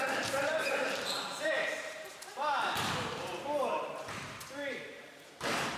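Basketball shoes squeaking in short, rising-and-falling squeals on a hardwood gym floor during play, with ball bounces and a loud thump just before the end, echoing in a large gym.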